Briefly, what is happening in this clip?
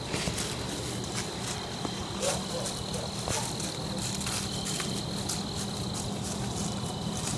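Crickets calling faintly.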